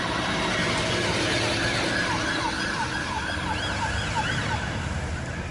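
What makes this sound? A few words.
siren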